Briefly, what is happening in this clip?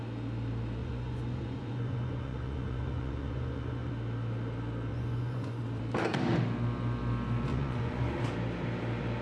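Microwave oven running with a steady low hum.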